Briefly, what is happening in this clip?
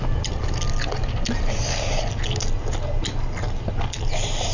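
A person chewing and biting a mouthful of rice and curry eaten by hand, with many small mouth clicks and smacks.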